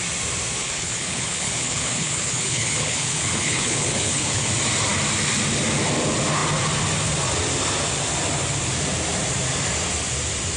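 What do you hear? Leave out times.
CFM56 jet engines of a United Boeing 737-800 running on the runway for departure, a loud steady jet noise with a low rumble underneath.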